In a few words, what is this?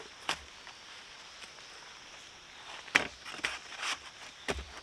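knocking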